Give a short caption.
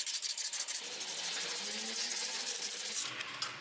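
Rapid back-and-forth rubbing strokes of an abrasive worked by hand, as in sanding or filing.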